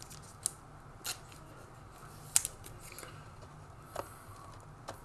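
Panini Mosaic trading cards being handled and slid through the hand: a handful of faint, scattered ticks and slides of stiff card stock over a low steady hum.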